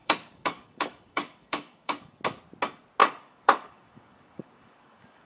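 A hammer driving nails into wooden wall framing: about a dozen evenly paced strikes, roughly three a second, with the last two the loudest. The strikes stop about three and a half seconds in, and only a few faint knocks follow.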